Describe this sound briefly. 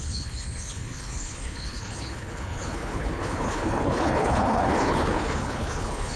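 Small birds chirping intermittently over steady outdoor background noise.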